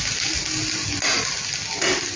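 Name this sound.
frying food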